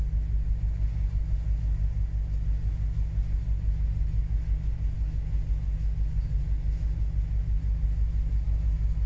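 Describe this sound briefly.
Steady low rumble of a large container ship under way, its engine and hull vibration carrying through the ship, even in level with no gusts or single knocks.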